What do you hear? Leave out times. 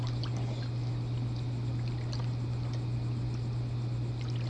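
Light splashing and lapping of pool water around a wading person and an inflatable baby float, with small drips and trickles scattered through. A steady low hum runs underneath.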